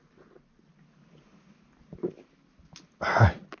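A man taking a sip of tea from a thermos cup: a faint click about three seconds in, then a short, noisy slurp near the end.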